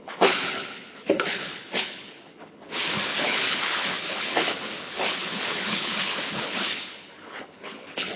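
A few sharp metal clicks and clanks, then a loud steady hiss of a pressurised jet lasting about four seconds, starting about three seconds in and tailing off.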